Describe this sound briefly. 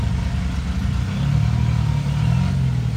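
Pistachio harvester's engine running close by, its pitch rising and falling as it revs.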